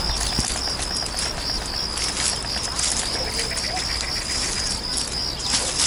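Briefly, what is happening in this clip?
Summer field ambience: a steady, high, pulsing insect trill, with scattered faint bird chirps and occasional short clicks and rustles from plants and tomatoes being handled.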